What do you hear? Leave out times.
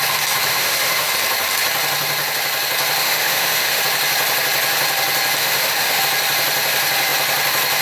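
Benchtop mini mill running with a steady gearhead and motor whine while a flycutter held in a 3D-printed PLA collet takes a facing pass across aluminium.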